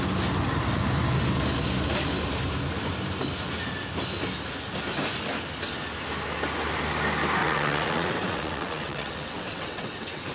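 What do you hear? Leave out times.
Pakistan Railways diesel locomotive and passenger coaches passing close on the next track.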